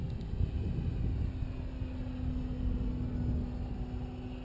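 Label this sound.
RC airplane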